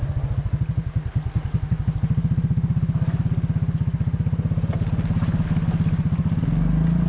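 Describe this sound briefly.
Suzuki King Quad 300 quad bike's single-cylinder four-stroke engine pulling in four-wheel drive through a rocky creek crossing.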